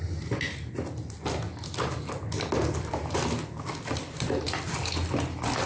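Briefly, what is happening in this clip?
Handling noise from unboxing a toy RC car: small clicks, taps and rustles of plastic and cardboard packaging as a charger cable and battery pack are lifted out.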